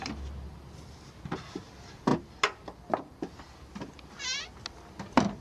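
Plywood panels of a van's built-in bench and fold-down counter being moved and set into place: a series of sharp wooden knocks and clacks, with a brief high squeak about four and a half seconds in.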